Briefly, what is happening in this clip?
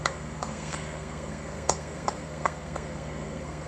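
Scattered sharp clicks and taps at irregular intervals, some louder than others, over a steady low hum.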